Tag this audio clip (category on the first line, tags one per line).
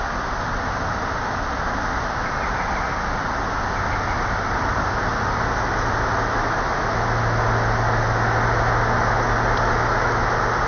Soundscapes > Nature
soundscape
natural-soundscape
field-recording
alice-holt-forest
nature